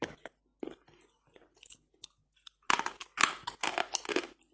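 Hard Barsuk lump chalk being bitten and chewed close to the microphone: scattered single crunches at first, then a dense run of crunching about three seconds in.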